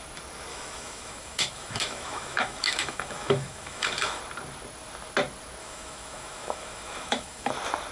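Scattered sharp metallic clicks and taps as a milling vise is released and cranked tight again with a wrench on its spindle, about a dozen of them spread over several seconds.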